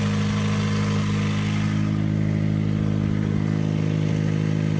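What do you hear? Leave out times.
Keys rattle and an evenly beeping chime sounds.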